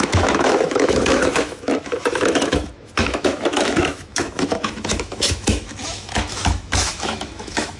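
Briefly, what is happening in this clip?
Hollow plastic parts of a children's table-and-chair set knocking and clattering against each other as they are lifted out of a cardboard box, with rustling of the box and packing.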